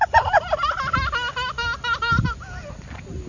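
A young child's high-pitched wordless vocalizing, a long warbling squeal whose pitch wobbles quickly up and down, lasting about three seconds before it dies away.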